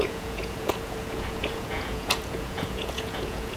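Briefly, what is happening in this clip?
A person biting and chewing a thick piece of grilled steak close to the microphone: irregular, wet mouth clicks and smacks. A faint steady hum runs underneath.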